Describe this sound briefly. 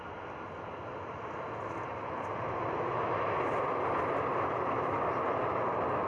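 Airbus A340-313 jet engines and rolling airframe during the landing roll, just after touchdown.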